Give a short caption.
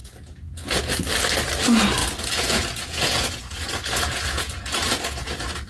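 Packaging crinkling and rustling as it is handled and pulled open during a monitor unboxing, steady and fairly quiet.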